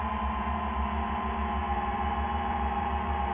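FPV quadcopter's brushless motors (iFlight XING 2814) and 10-inch three-blade props spinning at low throttle, a steady electric whine made of several held tones.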